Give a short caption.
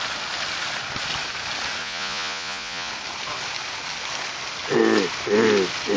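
Canada goose calling.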